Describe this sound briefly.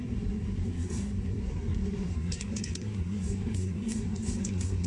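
Shoe repair finishing machine running with a loud, steady electric-motor hum, broken by short hissy bursts at intervals.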